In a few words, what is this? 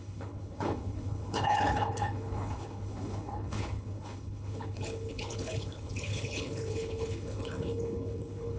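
pouring water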